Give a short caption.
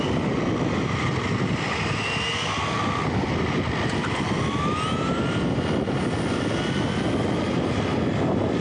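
Onboard sound of an electric RC car at speed: steady tyre and road rumble with wind on the microphone, and a motor whine that rises and falls again and again with the throttle.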